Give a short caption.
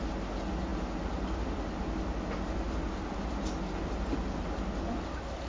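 Microfiber cloth rubbing polishing compound over the clear coat of a pewter model car: a soft, steady scrubbing with a few faint ticks, working the oxidized haze out of the clear coat. A low steady hum runs underneath.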